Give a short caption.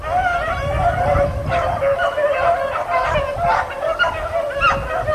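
A pack of beagles baying and bawling together, many voices overlapping without a break: hounds in full cry running a rabbit's trail, the chase circling back.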